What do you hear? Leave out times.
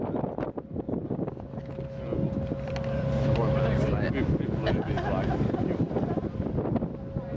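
A passenger boat's engine drones steadily while under way, mixed with wind buffeting the microphone.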